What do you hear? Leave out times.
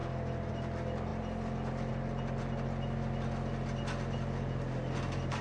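Schäffer mini loader's engine running steadily while its hydraulic TMT Flextrim 150 hedge trimmer cuts the hedge.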